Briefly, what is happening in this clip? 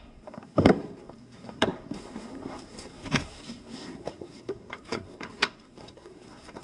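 Plastic underbody splash shield of a Volvo 850 being handled and pushed into place by hand: scattered light clicks and rattles.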